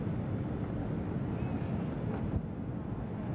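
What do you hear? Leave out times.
Wind buffeting the microphone over the steady rush of water along the hull of the paddle steamer Stadt Rapperswil under way.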